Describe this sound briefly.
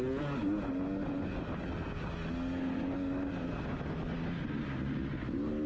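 Off-road dirt bike engine being ridden along a trail, its pitch rising and falling over and over as the rider opens and closes the throttle and shifts.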